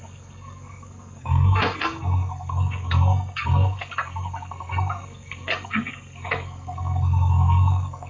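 JCB backhoe loader's diesel engine working the rear digging arm, running in loud pulses with several sharp knocks and clanks from the arm and bucket. It is low for the first second and a half, then gets louder and swells again near the end.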